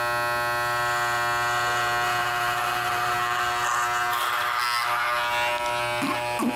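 Corded electric hair clipper running with a steady buzz while it cuts mannequin hair held out on a comb. It gets rougher and louder for under a second about four and a half seconds in, as the blade cuts through the hair.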